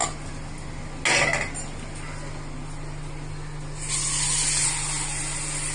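Colocasia (taro) roots being handled in an aluminium pressure cooker: a few small clinks, then a single knock with a short ring about a second in. About three and a half seconds in, a steady hiss begins and carries on.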